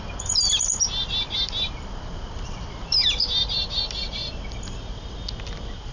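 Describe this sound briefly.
Wild songbirds calling.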